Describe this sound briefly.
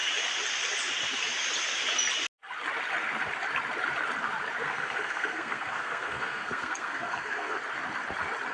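Shallow rocky forest stream running and trickling over stones.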